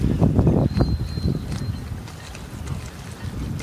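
Wind buffeting the microphone on a slowly motoring boat, over the low drone of the boat's engine. The buffeting is heaviest in the first second or so and eases after about two seconds.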